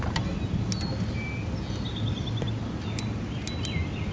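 Low wind rumble on the microphone, broken by a few sharp clicks, with a short bird trill about two seconds in and a few faint chirps near the end.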